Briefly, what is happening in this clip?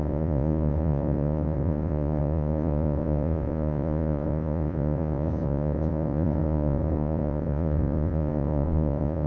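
Steady tyre and wind noise inside the cabin of a Lexus RZ 450e electric car cruising on the motorway, a low rumble with a faint steady hum and no engine sound.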